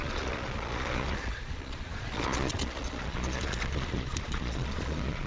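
Wind buffeting the microphone of a camera riding on a downhill mountain bike at speed, over tyres rolling on loose dry dirt and gravel. Scattered sharp clicks and rattles come from the bike's chain and parts jolting over the rough track.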